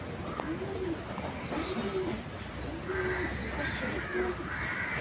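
Fantail pigeons cooing faintly: a run of low coos, roughly one or two a second, with higher chirps of other birds behind them and a single click under half a second in.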